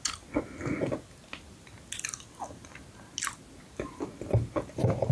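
Close-up crunching and chewing of dry, powdery Malomikhailovsky edible clay: a few crisp bites and crackles among quieter chewing, loudest about three and four and a half seconds in.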